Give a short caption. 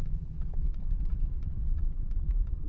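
Inside the cabin of a Mercedes 190D 2.5 Turbo (W201), its five-cylinder OM602 turbodiesel running with road noise while driving at speed.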